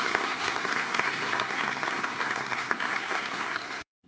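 Audience applauding, a steady clapping that cuts off suddenly about four seconds in.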